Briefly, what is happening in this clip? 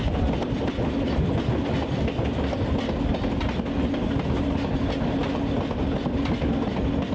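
Train rolling along the track: steady wheel-on-rail noise with clickety-clack over the rail joints and a constant hum, unchanging throughout.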